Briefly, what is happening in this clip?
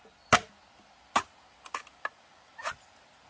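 Machete chopping into a bamboo pole.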